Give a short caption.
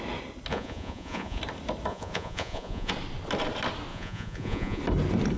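Scattered small clicks and knocks as a key is worked in the lock of a wooden display case and its glass lid is lifted.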